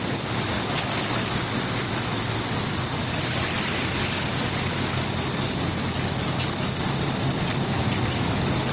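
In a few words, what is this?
engine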